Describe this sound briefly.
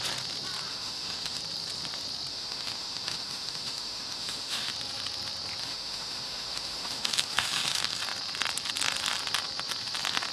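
Sausages sizzling and spitting over a birch-wood campfire.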